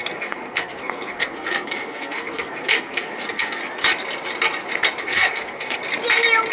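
Child's tricycle rattling and clicking irregularly as it rolls over a concrete sidewalk, a few clicks a second.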